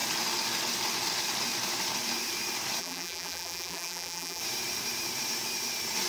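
KitchenAid countertop blender running steadily at full speed, its motor and blades giving a constant whine. It is chopping a jar of whole red grapes into a purée.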